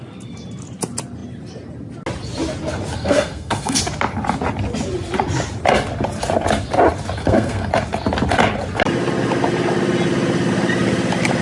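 Clicks and knocks of hard plastic fan-base parts being handled and a plastic back cover pressed into place, the loudest knocks about five and a half and eight and a half seconds in. Then a steady low hum takes over.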